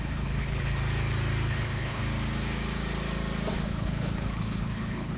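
An engine idling steadily, a low even drone.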